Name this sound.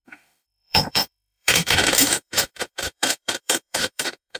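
plastic sheet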